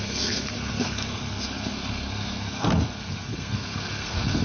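A car door shutting with a single heavy thump about three seconds in, over the steady low hum of the 2014 Kia Forte idling and light handling rustle.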